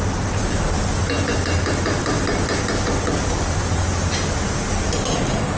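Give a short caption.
Wooden spatula stirring chicken with tomatoes and chillies in a metal pot as they fry, over a steady hiss.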